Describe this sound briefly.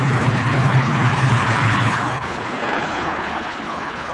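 Freight train of covered hopper wagons rolling across a railway bridge: a steady, loud rumble of wagon wheels on the rails.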